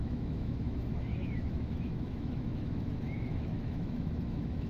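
Steady low rumble of road and tyre noise, heard from inside a vehicle driving at highway speed.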